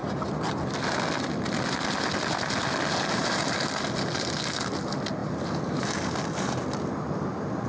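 Packaging of dehydrated minced beef crinkling and crunching as it is handled, starting about half a second in and loudest in the middle before dropping to a faint rustle.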